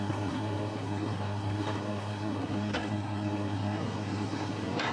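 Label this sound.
machinery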